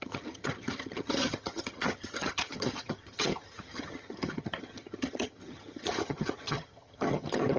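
Packaging being torn and crinkled open by hand: an irregular run of rips and rustles, loudest near the end. The package is a hard one to get into.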